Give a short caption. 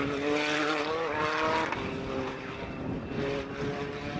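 Rally cars driven hard past the spectator, engine note climbing and dropping with gear changes. One car passes and fades away.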